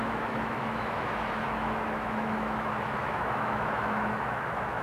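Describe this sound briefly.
Rooftop rotating civil-defence warning siren at the tail end of its signal: its tone has wound down to a steady low hum over a wash of outdoor noise.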